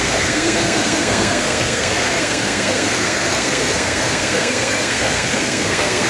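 Steady rushing of a mountain valley stream, an even wash of water noise with no breaks.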